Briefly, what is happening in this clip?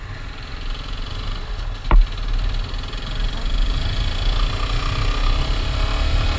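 Motorcycle engine running at low speed with road and wind noise, heard from a camera mounted on the rider.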